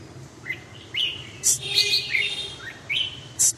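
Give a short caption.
Red-whiskered bulbul singing.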